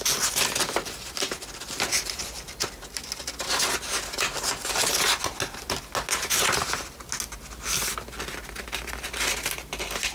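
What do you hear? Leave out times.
Paper pages of a printed workbook rustling as they are flipped by hand, with many sharp crisp snaps of paper among the rustle.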